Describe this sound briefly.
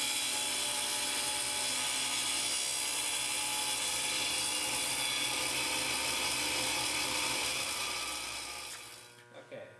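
Table saw running with its blade cutting through an acrylic sheet: a loud, steady, high-pitched whine and hiss that holds throughout.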